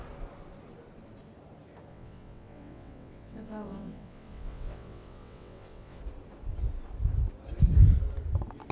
Speech > Conversation / Crowd
the floor sounds
floor, poeple, talking